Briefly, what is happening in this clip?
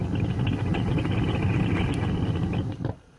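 Propane gas burner for a 5-inch gauge miniature steam locomotive.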